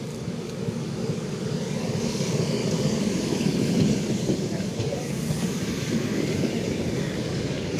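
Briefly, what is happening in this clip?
ED9M electric multiple unit rolling past along a station platform: a steady rumble of the cars, with wheel clicks over rail joints.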